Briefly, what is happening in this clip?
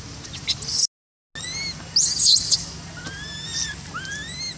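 Baby long-tailed macaque crying in distress after being roughed up by an adult.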